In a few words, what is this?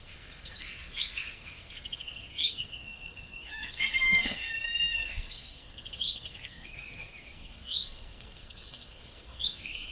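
rooster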